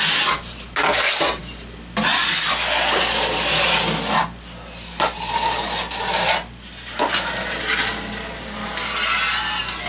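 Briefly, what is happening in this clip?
Steel drywall knife scraping, a series of rasping strokes as joint compound is spread and wiped along metal corner bead and scraped off the knife on a mud pan. Some strokes are short and several are long.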